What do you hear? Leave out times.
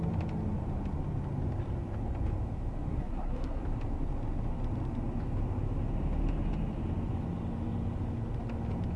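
Inside the cabin of a highway coach driving on city streets: steady engine and road rumble.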